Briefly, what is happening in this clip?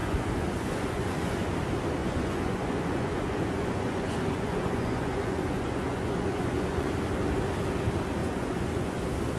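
Steady rushing wind noise on an outdoor microphone, heaviest in the low end, with a few brief low thumps of buffeting.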